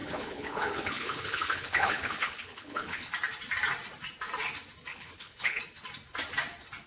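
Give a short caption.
A metal slotted spoon scraping and clinking against an aluminium pan while cashew nuts and raisins fry in hot oil.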